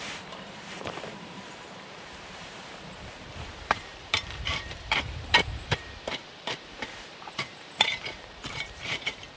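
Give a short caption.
Small shovel digging into a campfire's hot coals among the ring stones.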